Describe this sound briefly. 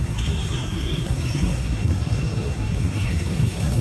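Steady low outdoor rumble with a few faint, short bird chirps scattered through it.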